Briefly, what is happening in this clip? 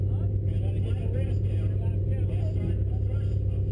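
Demolition-race car engine idling steadily, heard from inside the gutted cabin.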